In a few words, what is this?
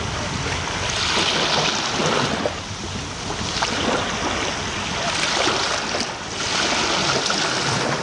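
ocean waves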